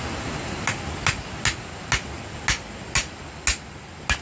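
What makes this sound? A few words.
hammering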